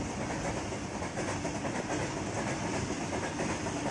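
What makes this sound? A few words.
freight train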